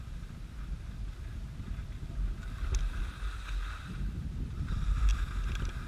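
Wind buffeting the microphone of a body-worn camera while skiing, with the swish of skis turning through soft snow swelling and fading, and a couple of sharp clicks.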